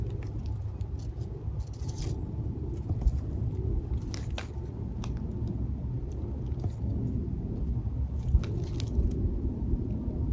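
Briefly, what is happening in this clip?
Dry fallen leaves and bamboo grass crackling and rustling underfoot.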